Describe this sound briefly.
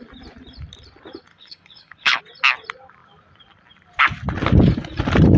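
Rose-ringed parakeets feeding.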